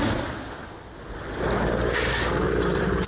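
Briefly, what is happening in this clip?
Weapons fire in combat.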